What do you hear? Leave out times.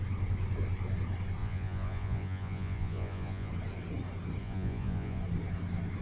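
Steady low hum over an even hiss: background room noise picked up by a microphone, with no one speaking.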